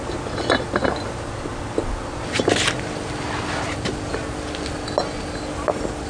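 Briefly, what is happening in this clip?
Irregular light clinks and knocks of hard objects being handled, about a dozen sharp taps at uneven intervals, over a faint steady hum.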